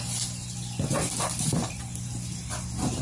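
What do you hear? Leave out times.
Snake shipping packaging being torn open and crinkled by hand, a run of irregular sharp tears and crackles.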